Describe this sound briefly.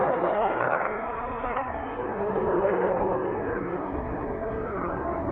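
Panavia Tornado's twin RB199 turbofan engines.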